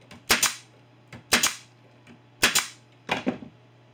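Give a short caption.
Pneumatic brad nailer driving 1.5-inch brad nails into a plywood bracket.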